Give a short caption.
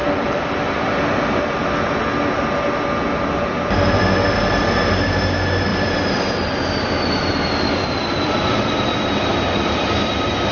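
Trains running through a station: a steady electric whine and rolling noise.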